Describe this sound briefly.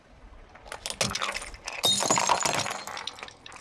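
Car tyre rolling over and crushing objects on asphalt: three separate bouts of crunching and cracking.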